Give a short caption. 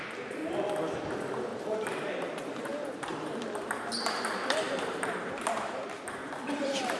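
Table tennis balls clicking off bats and tables in a reverberant sports hall, many separate strikes from several tables.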